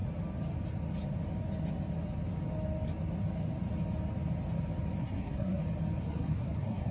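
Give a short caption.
A John Deere combine and the tractor pulling a grain cart running side by side while the combine unloads wheat through its auger. The engines and machinery make a steady low drone with a faint wavering whine above it.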